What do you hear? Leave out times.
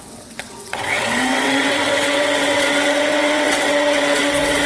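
Anex electric grinder's motor whining steadily as it coarsely grinds green chillies, garlic, ginger and whole spices in its small jar.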